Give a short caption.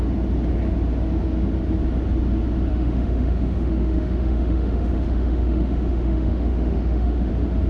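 Steady running noise heard from inside a moving Metrolink passenger coach.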